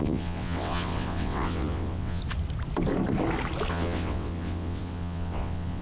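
Canoe paddle strokes splashing in the water, with a sharp knock at the very start and a second burst of splashing about three seconds in.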